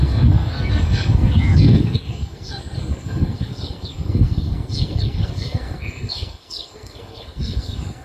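Small birds chirping over and over in short, falling chirps, over an uneven low rumble that drops away briefly about two-thirds of the way through.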